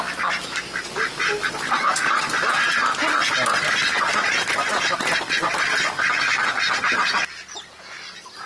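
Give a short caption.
Farmyard ducks quacking and chickens clucking, many calls overlapping.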